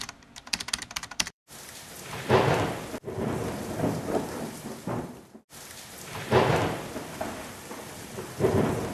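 Thunderstorm: steady rain, with thunder cracking loudly three times and rolling off into rumble each time. Rapid pattering of raindrops near the start.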